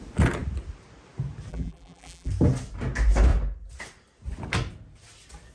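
A door with a keypad lock being opened by its lever handle, the latch clicking, followed by a string of knocks and a heavy thump about three seconds in, then another sharp click near the end.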